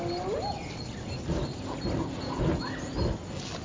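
A lion cub feeding on a zebra carcass gives a short rising whine in the first second, followed by soft scattered sounds of chewing and tearing at the meat.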